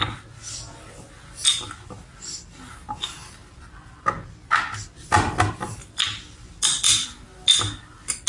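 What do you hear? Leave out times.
Wooden rolling pin knocking and clacking against a round wooden rolling board in irregular strokes as puff pastry dough is rolled out.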